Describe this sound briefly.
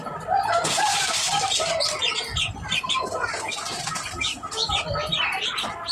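Small birds chirping in short, repeated calls in the background.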